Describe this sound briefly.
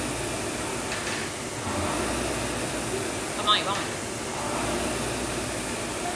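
Air-resistance rowing machine being rowed at a steady pace.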